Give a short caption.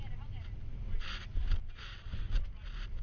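A boat hull and engines heard from inside the cabin in rough seas: a constant deep rumble.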